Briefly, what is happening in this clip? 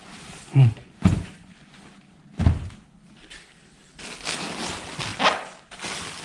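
Belongings being handled and moved about: a string of knocks and thuds.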